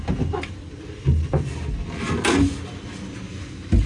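Knocks and clicks of teak cabinet and locker doors being handled and opened, a few light taps, then a louder knock about halfway through and a sharp thump near the end as a louvered locker door swings open.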